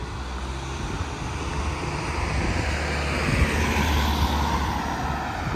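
A motor vehicle passing close by: a low engine hum and a rushing hiss that build steadily, peak near the end and fall away quickly.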